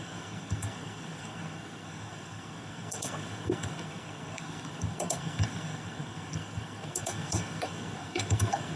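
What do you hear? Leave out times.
Irregular clicks of a computer mouse and keyboard. Some come singly, some in quick runs, with a few soft low thumps among them.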